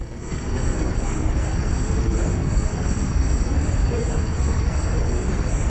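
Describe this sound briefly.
Night insect chorus of crickets, faint.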